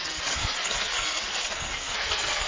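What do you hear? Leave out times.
Steady rushing noise of skiing downhill: skis sliding on snow and wind buffeting the camera's microphone.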